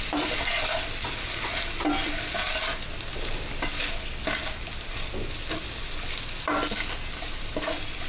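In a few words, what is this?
spatula stirring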